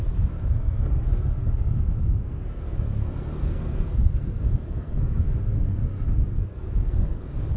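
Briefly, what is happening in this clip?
Steady wind noise on the microphone of a camera moving at skating speed, mixed with the low rumble of inline skate wheels rolling over rough concrete.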